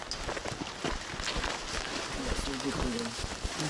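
Footsteps of several people walking quickly over a sandy track and into tall dry grass, with the rustle of clothes and backpacks: a string of short, irregular scuffs.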